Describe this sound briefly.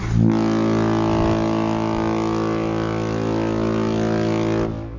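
Queen Mary 2's ship's horns sounding a midday test.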